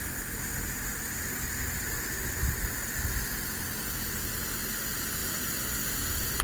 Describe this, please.
Sound effects > Objects / House appliances
WATRSpray-Samsung Galaxy Smartphone, MCU Water Hose, Shower Mode Nicholas Judy TDC
A water hose spraying in shower mode.
hose, Phone-recording